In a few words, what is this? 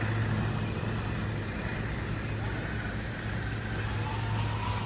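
truck engine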